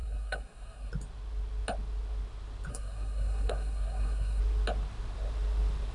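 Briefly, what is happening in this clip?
Computer mouse clicking.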